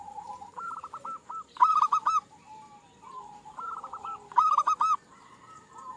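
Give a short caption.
Zebra dove (perkutut) cooing.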